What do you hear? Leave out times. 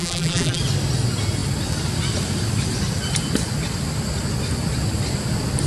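Outdoor ambience: a steady low rumble with faint, steady insect trilling high above it and a few soft clicks.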